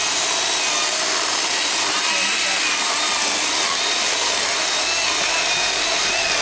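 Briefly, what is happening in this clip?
Stihl battery-powered chainsaw cutting into a shrub stump: a steady electric motor whine over the noise of the chain in the wood, its pitch dipping and wavering as the chain loads up in the cut.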